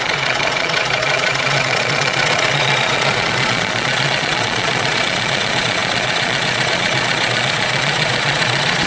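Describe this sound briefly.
Small homemade brass twin-cylinder, double-acting steam engine running steadily on live steam with a fast, even beat, driving a small DC motor as a generator under load. Running smoothly.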